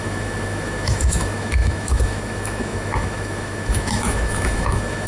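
Computer keyboard keystrokes: scattered clicks and short runs of typing with pauses between them.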